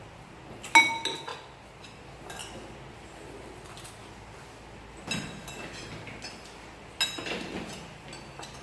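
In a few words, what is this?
cutlery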